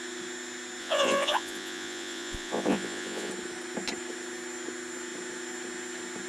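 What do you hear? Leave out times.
Scattered sharp clicks and snaps of hand work on a circuit board: side cutters snipping off component leads and tools tapping the PCB. Under them runs a steady electrical hum.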